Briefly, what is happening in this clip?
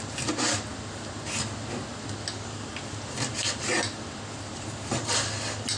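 Meat cleaver chopping goat tripe on a cutting board: irregular knocks of the blade through the meat onto the board, about eight in all, with a steady low hum underneath.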